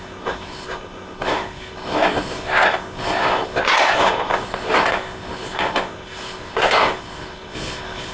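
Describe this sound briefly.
Chimney inspection camera scraping and bumping against the clay flue tiles as it is worked down the flue: irregular scrapes and knocks.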